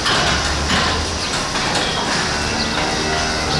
Geräusche aus dem Kuhstall: Kühe muhen, Kind fährt quietschendes Kettcar, im Hintergrund pumpt rhythmisch der Melkroboter /
Sounds coming from the cowshed: Cows mooing, child drives a whining pedal car, in the Background rhythmically pumping of the milking robot
Germany, Germany, 6 July 2014, 13:00